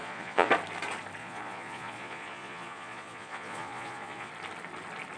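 Ash gourd curry simmering in a metal pot, a steady bubbling hiss, with a couple of sharp knocks about half a second in.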